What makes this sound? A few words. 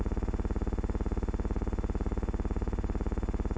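hum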